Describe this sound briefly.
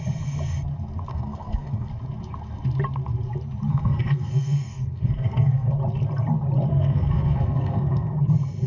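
Underwater sound of a scuba diver breathing through a regulator.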